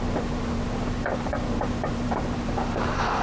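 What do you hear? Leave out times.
Spin-on oil filter being screwed onto its mounting by hand.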